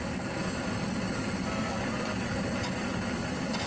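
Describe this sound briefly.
Gas burner firing a homemade raku kiln: a steady, even rushing of the burning gas flame.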